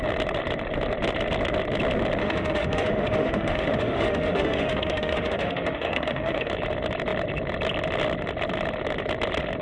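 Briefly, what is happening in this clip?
Mountain bike riding a dirt forest trail, heard from a camera on the moving bike: steady wind and tyre rumble with frequent small rattles and knocks over bumps.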